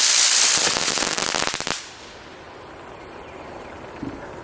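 Xplode Feuervogel, a spinning fireworks flyer, rising with a loud hiss. About a second in it breaks into rapid crackling, and everything cuts off suddenly at about two seconds.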